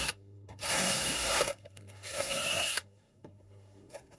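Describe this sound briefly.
Cordless drill boring out rivets in the pressed-steel bed of a Tonka toy truck, in three short runs; on the first it spins up with a rising whine.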